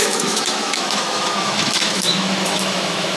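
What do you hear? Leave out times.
Scattered sharp clicks and light knocks of objects being handled.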